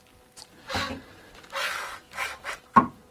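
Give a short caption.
A Quick-Grip trigger bar clamp being handled and fitted onto a wooden chair base: short rubbing and sliding noises of the bar and pads against the wood, and several sharp clicks as the clamp is set and its trigger squeezed.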